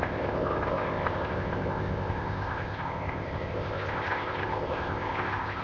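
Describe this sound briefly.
Bell 206 JetRanger helicopter flying low overhead: steady rotor and engine noise.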